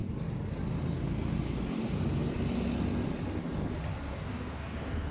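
Steady low rumble of a moving vehicle, with wind buffeting the microphone as it rides along a road.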